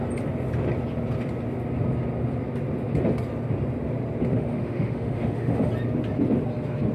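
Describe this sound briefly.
Nankai limited express Kōya heard from inside the passenger cabin, running toward a station stop: a steady running hum with scattered sharp wheel clicks over the rails.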